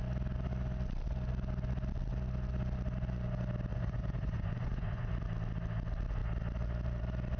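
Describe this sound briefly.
Yamaha T-Max XP500 maxi-scooter's 500 cc parallel-twin engine running at a steady, even pitch.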